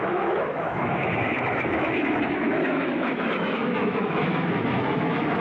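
F-22 Raptor's twin Pratt & Whitney F119 turbofans, loud and steady as the fighter flies past low. A higher hiss comes in about half a second in and then slowly sinks in pitch as it goes by.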